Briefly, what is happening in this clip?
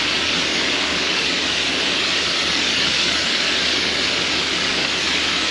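Front-discharge concrete mixer truck pouring concrete down its chute into a footing: a loud, steady rushing of wet concrete sliding down the chute, with the truck's diesel engine humming underneath.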